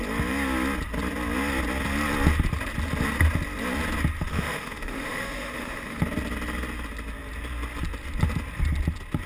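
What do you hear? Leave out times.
Dirt bike engine revving up and down over and over as the bike is ridden along a rough trail, with scattered knocks and clatter from the bike bouncing over roots and ruts.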